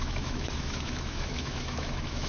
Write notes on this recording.
Wriston fountain after being "bubble-bombed."